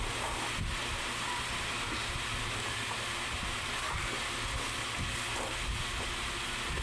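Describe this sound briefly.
Metal scissor tips poking and scraping at packing tape on a cardboard box.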